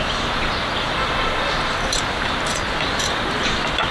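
Steady hum of city traffic, with a few light clicks and knocks from about halfway through to the end.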